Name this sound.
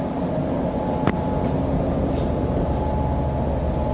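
carpet cleaner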